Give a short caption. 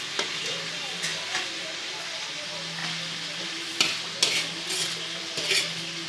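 Food sizzling and frying in a hot pan, a steady hiss, with a metal utensil clinking and scraping against the pan at irregular intervals.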